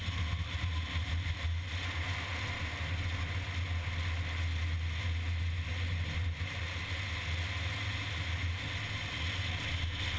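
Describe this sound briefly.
A Mini's engine running at a steady road speed, mixed with the rush of wind and road noise picked up by a camera mounted on the hood. The drone holds steady, with only slight dips in loudness and no sharp revs.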